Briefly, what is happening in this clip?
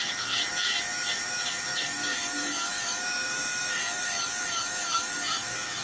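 Electric nail drill (e-file) running at low speed with its bit worked flat around the nail's cuticle contour: a faint, steady whine that dips slightly in pitch now and then as the bit meets the nail.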